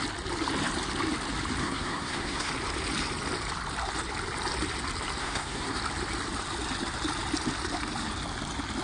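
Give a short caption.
Dolphin robotic pool cleaner's pump jetting water up through the pool surface.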